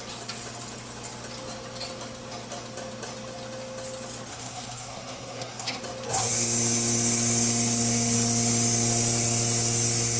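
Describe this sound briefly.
Cozzoli vial filler and plugger machine running: a steady mechanical hum with light clicking.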